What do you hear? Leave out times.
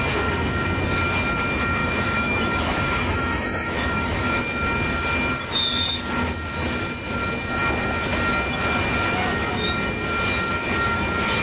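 Tank cars of an oil train rolling past at a grade crossing: a steady rumble of wheels on rail, with high, wavering wheel squeal over it.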